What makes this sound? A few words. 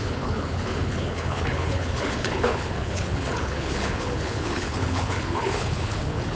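ambience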